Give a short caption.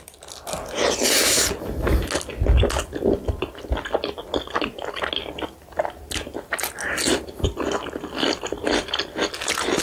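Close-miked eating: a person biting and chewing butter naan with creamy butter chicken, a dense run of small wet mouth clicks and crunches.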